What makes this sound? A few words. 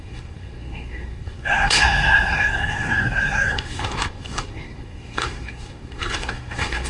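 model car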